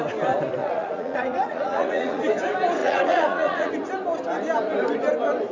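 Several voices talking over one another in a large hall, a steady chatter with no single voice standing out.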